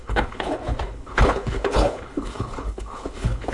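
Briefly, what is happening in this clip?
Paper towel wiping the inside of a hot-air popcorn popper: irregular rubbing and scuffing with occasional light knocks from handling the machine.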